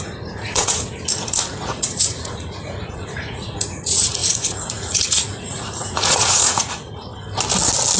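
Coins clinking and jingling in a fabric coin purse as they are dug out and tipped onto the floor. It starts as a few separate clinks, then comes in longer jingling bursts, the loudest just before the end.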